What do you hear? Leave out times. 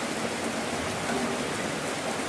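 Steady rainfall, an even hiss of drops.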